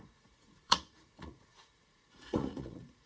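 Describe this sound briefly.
A few scattered knocks and clunks of objects being handled and set down.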